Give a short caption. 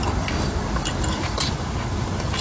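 A man quietly chewing a mouthful of curry and rice, with a few faint clicks of a plastic spoon against the plate, over a low steady rumble.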